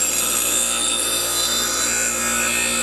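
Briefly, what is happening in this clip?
Delta bench grinder motor running with a steady hum, and a steel lawnmower blade's edge ground against the spinning wheel.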